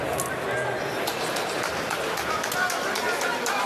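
Boxing arena crowd: steady chatter of many voices with a few brief shouts and scattered sharp clicks.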